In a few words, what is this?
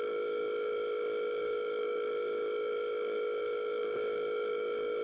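EAS tone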